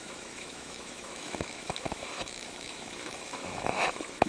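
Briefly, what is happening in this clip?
Underwater ambient noise picked up by a handheld camera in its housing: a faint steady hiss with scattered sharp clicks and a few short bursts of crackling.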